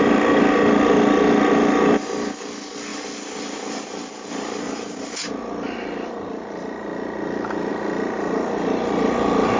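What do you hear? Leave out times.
Refrigerant recovery machine's compressor running with a rapid, even pulsing while pulling refrigerant out of an air conditioner.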